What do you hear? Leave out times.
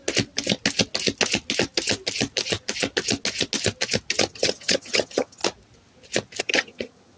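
A tarot deck being shuffled by hand.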